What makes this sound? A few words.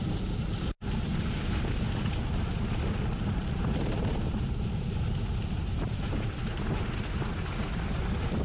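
wind noise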